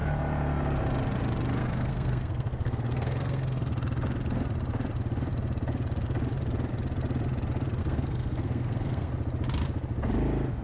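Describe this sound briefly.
ATV engine running at low trail speed, its pitch rising and falling again and again as the throttle is worked over rough ground, with a thin high whine on and off.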